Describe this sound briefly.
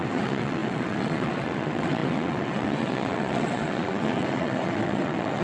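Kiddie ride train running along its small rail track loop: a steady, even running noise of the train on its rails.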